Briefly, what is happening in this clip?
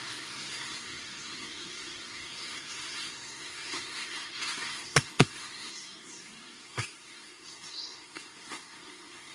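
Outdoor forest ambience: a steady high insect hiss with scattered short bird chirps.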